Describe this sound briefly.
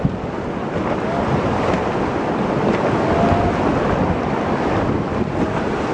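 Rushing river rapids: steady churning whitewater around an inflatable raft, with wind buffeting the microphone.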